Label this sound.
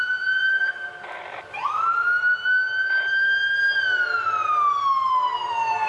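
siren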